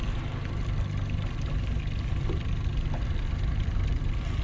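Small boat's outboard motor idling with a steady low rumble.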